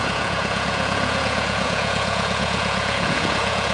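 Single-engine Cub bush plane's propeller engine running steadily at low taxiing power.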